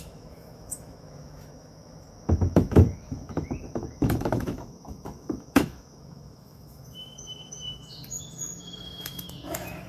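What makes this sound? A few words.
thumps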